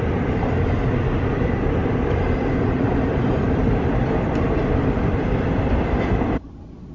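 Passing train, a loud steady rumble. It stops abruptly about six and a half seconds in, leaving a much quieter background.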